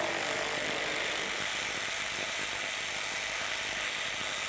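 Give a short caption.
Power tool with a socket on an extension spinning out the intake manifold's 8 mm mounting bolts.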